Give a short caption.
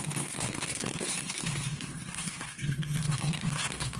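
Water apple leaves rustling and crinkling close up as a hand handles the branches, with small clicks and snaps as flower buds are picked off to thin the clusters.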